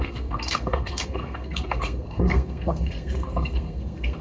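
A person chewing a mouthful of noodles, with small clicks and taps of a fork against a clear plastic tub. A louder mouth noise comes about two seconds in.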